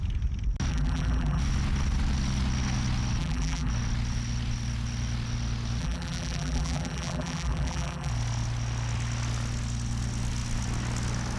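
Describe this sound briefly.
Single-engine piston light airplanes running on a grass airstrip, their engine and propeller droning steadily.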